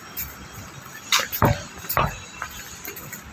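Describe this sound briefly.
A handful of irregular sharp knocks and clicks over a low background hiss.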